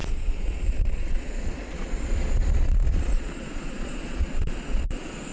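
Gusty wind buffeting the microphone as a shifting low rumble that swells under half a second in, is loudest around the middle, then eases.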